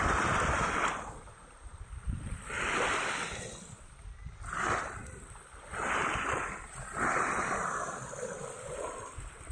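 Small sea waves lapping onto a sandy beach: a soft hiss of surf rising and falling with each wash, every second or two.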